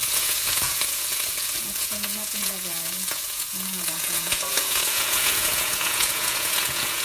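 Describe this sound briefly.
Carrot and leafy-green stems sizzling in hot oil in a stainless steel wok as they are stir-fried, with the metal spatula scraping and clicking against the pan.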